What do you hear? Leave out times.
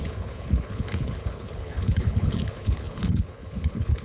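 Irregular low thumps and bumps with a few short knocks, over the steady bubbling hiss of pots cooking on the stove.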